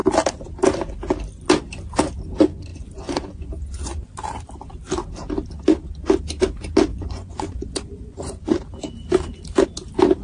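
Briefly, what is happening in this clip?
Close-miked bites and chewing of a slab of dry edible clay spread with wet clay paste.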